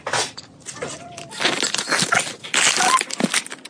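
Clear plastic bags of Lego pieces crinkling and being torn open, in irregular rustling bursts that grow denser and louder in the second half.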